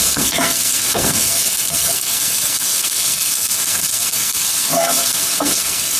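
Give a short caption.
Sliced onions sizzling in olive oil in a nonstick frying pan as they cook down.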